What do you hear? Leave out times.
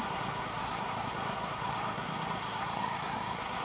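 Small Briggs & Stratton engine on a remote-control tracked mower, running steadily as the machine climbs the ramps.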